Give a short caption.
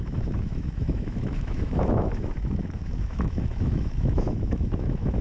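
Wind buffeting an action camera's microphone as a Banshee Spitfire mountain bike rides down a rocky dirt trail. The tyres rumble over the ground, with a steady run of small knocks and rattles from the bike.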